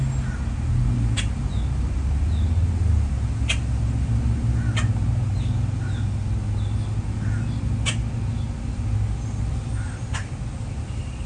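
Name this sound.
traffic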